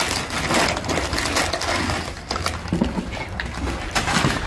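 Plastic instant-noodle packets being torn open and handled, giving a run of short, sharp crinkling rustles.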